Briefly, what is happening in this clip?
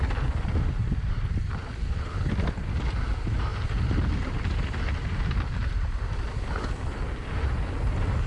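Wind buffeting the microphone over the steady rumble and rattle of a downhill mountain bike running down a dirt jump trail, with a few sharper knocks along the way.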